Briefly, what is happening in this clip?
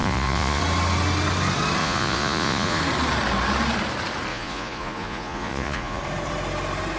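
Garbage truck's diesel engine running as the truck pulls away and drives off.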